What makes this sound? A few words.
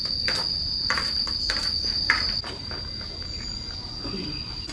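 insects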